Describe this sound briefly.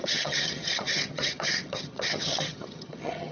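Wet-and-dry abrasive paper rubbed against the copper commutator of an electric chainsaw motor in quick, irregular scratchy strokes with a few short pauses, cleaning the commutator surface where the carbon brushes ride.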